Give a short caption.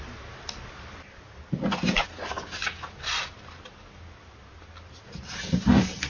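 A sheet of paper being folded by hand: faint, irregular rustles and scrapes as fingers crease the folds and slide over the paper against a tabletop.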